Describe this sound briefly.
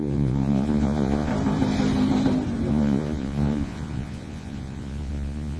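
An off-road 4x4's engine revved hard over and over.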